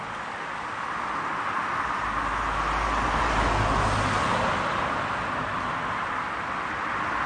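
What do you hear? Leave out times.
Road traffic passing.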